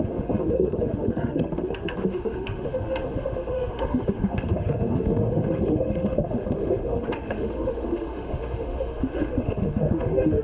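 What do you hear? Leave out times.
Underwater rush and gurgle of water with divers' exhaled regulator bubbles, heard from inside a shark cage. It runs on steadily.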